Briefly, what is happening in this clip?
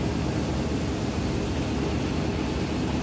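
Ship's marine diesel main engine running steadily, a loud, continuous engine-room drone with a low hum.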